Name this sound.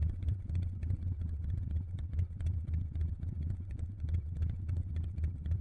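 motorcycle engine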